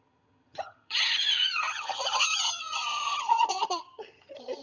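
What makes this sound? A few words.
laughter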